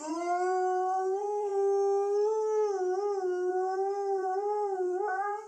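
Alaskan Malamute howling: one long howl of about five and a half seconds that swoops up at the start, then holds a steady pitch with slight wavers before breaking off.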